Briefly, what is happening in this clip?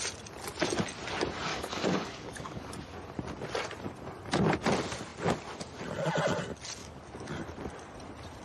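Horses whinnying several times.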